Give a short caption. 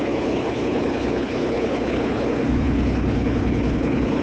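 Ferry engine running with a steady drone, heard on the open deck with wind buffeting the microphone.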